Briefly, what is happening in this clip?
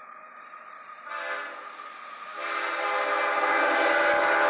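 Multi-chime air horn of a CSX GE ES44AH diesel locomotive sounding a crossing signal as the train approaches.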